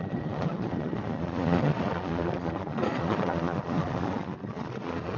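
Cars and vans driving over a railroad grade crossing close by, with tyre noise swelling twice as they pass. Behind it, a train runs on the tracks as it pulls away up the hill.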